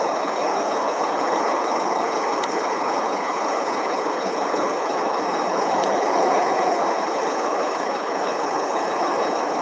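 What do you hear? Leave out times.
Truck engines idling in stopped traffic, a steady noise without a break.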